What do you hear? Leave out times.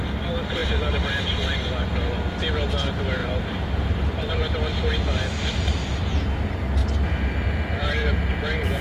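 Diesel locomotives approaching at the head of a freight train, with a steady low engine rumble.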